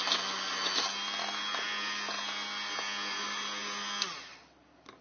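Electric hand (immersion) blender running steadily with a motor whine as it churns yogurt in a steel bowl. About three-quarters of the way through it is switched off, and the pitch falls as the motor winds down. A couple of faint clicks follow.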